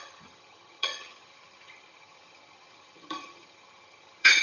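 A metal spoon clinks lightly against a ceramic plate three times, then a sudden loud cry breaks in near the end.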